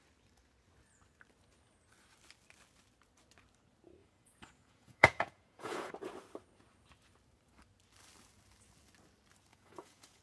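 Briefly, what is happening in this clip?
Handfuls of dry soil scattered onto a compost heap of dry leaves, rustling and pattering in three separate bursts, with a sharp knock just before the first.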